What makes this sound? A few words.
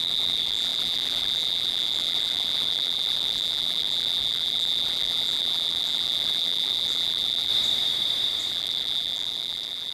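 cricket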